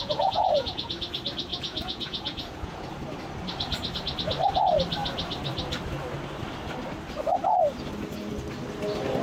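Spotted dove cooing, three short phrases about three seconds apart. Twice in the first part, a high rapid trill of about eight pulses a second runs for two to three seconds.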